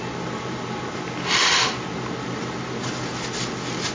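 A man's short sniff through the nose about one and a half seconds in, with a few faint ticks of baseball cards being handled near the end.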